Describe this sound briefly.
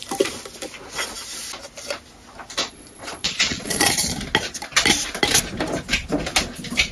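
Wood stain being applied by hand to a charred wooden box.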